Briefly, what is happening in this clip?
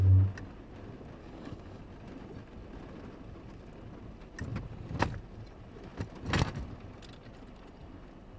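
Car interior in a rainstorm.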